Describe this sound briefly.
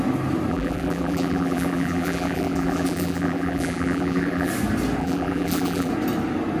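Gas-fired glory hole running with a steady, even rushing noise from its burner and blower while glass is reheated in it.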